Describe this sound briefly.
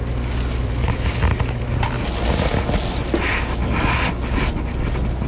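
Clear plastic bag crinkling and rustling as it is handled and lifted, over a steady low hum.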